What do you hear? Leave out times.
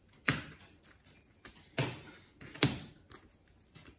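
Stacks of game cards being set down and slid into piles on a wooden tabletop.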